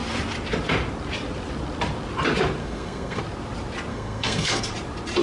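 Kitchen cabinet doors and drawers being handled, giving a series of irregular knocks and clatters.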